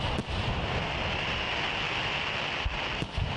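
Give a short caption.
Aerial firework shells bursting with sharp bangs.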